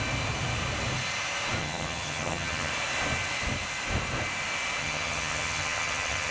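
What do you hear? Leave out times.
Shockwave jet truck's three jet engines (Westinghouse J34s) running at the line: a loud, steady rushing noise with a high turbine whine.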